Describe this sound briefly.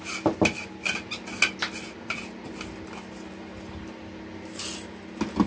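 Countertop electric blender with a small glass grinding jar, grinding roasted coffee beans. Clicks and knocks as the jar is fitted.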